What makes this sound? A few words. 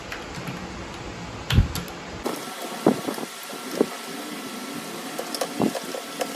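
keyboard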